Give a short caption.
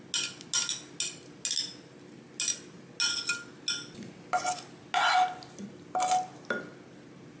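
Metal tongs clinking and scraping against ceramic plates and a curry dish while toppings are moved. There are about twenty sharp clinks, each with a brief ring, spaced irregularly.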